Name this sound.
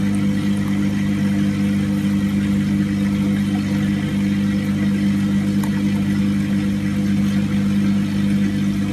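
aquarium pump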